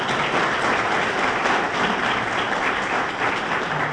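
A large audience applauding steadily: many hands clapping together.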